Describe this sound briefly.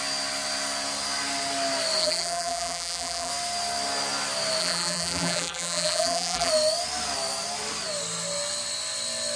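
Blade Nano S2 micro RC helicopter in flight, a steady high whine from its motors and spinning rotors.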